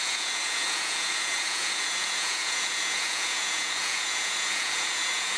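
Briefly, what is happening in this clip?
WELDY booster EX2/EX3 handheld plastic extrusion welder running as it extrudes a weld seam: its drive motor and hot-air blower give a steady high whine over a rush of air.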